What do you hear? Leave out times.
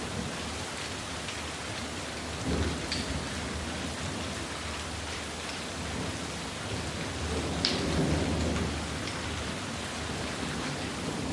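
Rain falling on a calm lake surface: a steady patter and hiss of drops.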